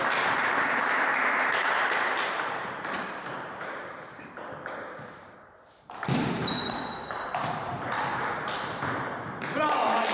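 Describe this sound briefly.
Table tennis ball clicking sharply off bats and table during rallies, echoing in a large hall.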